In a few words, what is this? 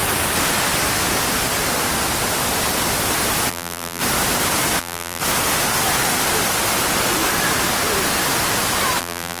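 fountain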